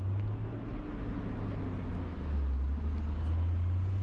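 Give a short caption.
Street traffic.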